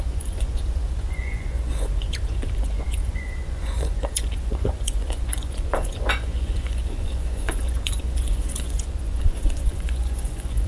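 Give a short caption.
Close-miked eating sounds: chewing and biting of oven-roasted chicken, with scattered wet clicks and crunches over a faint low hum.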